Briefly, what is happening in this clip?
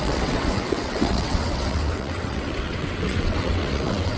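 Outboard motors on small center-console boats running at speed, a steady engine drone with water rushing along the hulls.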